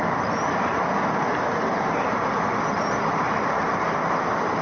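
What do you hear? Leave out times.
Steady outdoor background hiss.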